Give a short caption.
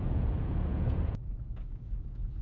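In-cabin road noise of a vehicle driving: a loud, even tyre-and-engine rumble at highway speed.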